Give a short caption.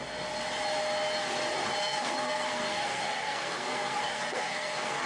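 Deerma cordless stick vacuum running steadily.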